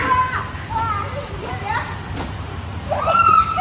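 Small children's high voices calling out and squealing as they play on a trampoline, with a longer high call a little after three seconds, over a steady low hum.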